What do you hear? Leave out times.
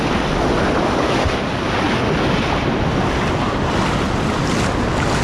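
Sea surf washing onto the shore, with wind buffeting the microphone.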